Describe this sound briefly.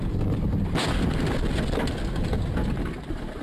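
Car crash heard from a dash cam inside a car.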